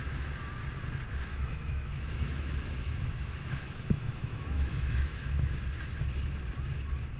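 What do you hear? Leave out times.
Wind rumbling over the microphone of a camera on a moving bicycle, with cars driving past close by in the next lane.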